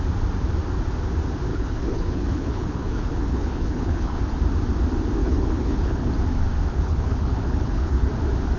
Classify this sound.
Soundscapes > Nature